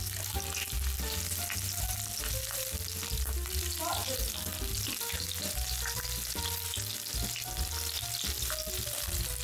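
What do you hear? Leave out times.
Salmon cubes sizzling and crackling in hot olive oil in a nonstick frying pan on medium heat, with tongs tapping and scraping the pan as the pieces are turned.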